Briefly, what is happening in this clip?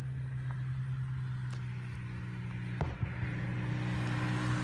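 Cars passing on a street.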